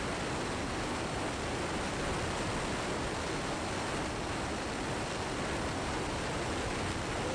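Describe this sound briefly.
Loud, steady rush of wind and fan noise from an electric RC Mirage 2000 model jet in flight, heard from a camera riding on the airframe.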